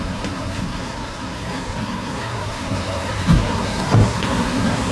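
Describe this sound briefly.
A motor vehicle's engine running steadily in a car park, a low even hum.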